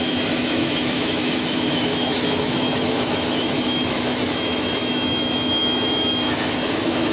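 Screw oil expeller running while pressing sunflower seeds: a steady mechanical drone with a constant low hum and a faint high whine.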